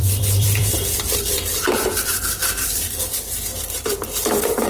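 Bottle brush scrubbing the outside of a plastic baby bottle in soapy water: quick, repeated bristle strokes, with one louder knock about two seconds in.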